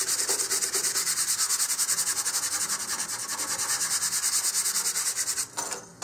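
120-grit sandpaper on a sanding block rubbing back and forth over a wooden rocket fin in rapid, even strokes, taking dried wood filler back down to the grain. The sanding stops about five and a half seconds in, and a few faint scrapes follow.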